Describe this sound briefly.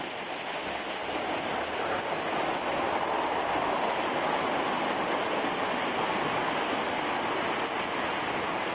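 Heavy hail falling steadily onto a stone-paved street, walls and a parked car, a dense, even patter.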